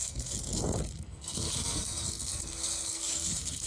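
Wind blowing across the microphone: a steady low rumble with a hiss above it, swelling in a stronger gust about a second in.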